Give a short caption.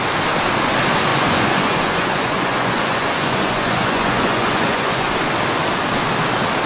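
Ocean surf breaking and washing up a sandy shore.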